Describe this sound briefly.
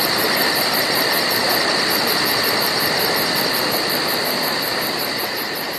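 Night insects chirping steadily.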